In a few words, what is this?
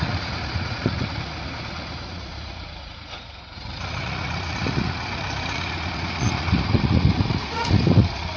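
tractor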